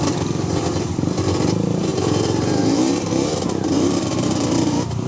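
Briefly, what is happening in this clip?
Small motorcycle engine running as it is ridden over a rough dirt track.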